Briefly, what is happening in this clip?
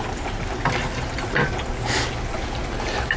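A few light clicks of metal tongs as chicken drumsticks are lifted off a kamado grill's grate onto a plate.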